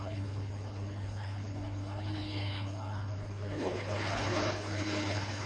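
Indoor shop background: a steady low hum with faint voices in the background, and a short rush of noise about three and a half seconds in.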